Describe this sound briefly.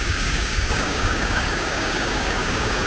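Small sea waves washing onto a sandy beach: a steady rush of surf that slowly grows louder.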